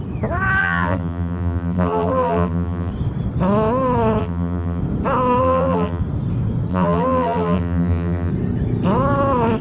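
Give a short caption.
Cats mating.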